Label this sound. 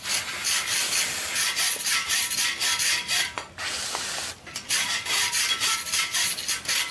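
brush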